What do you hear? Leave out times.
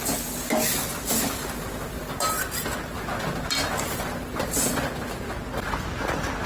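Seeds sizzling in hot oil in an aluminium kadai, with a metal spoon knocking and scraping against the pan.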